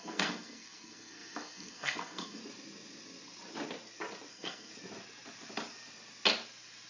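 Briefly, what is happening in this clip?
Wooden toy trains and track pieces clacking and knocking on a play table as a toddler handles them, in irregular bursts with scraping in between.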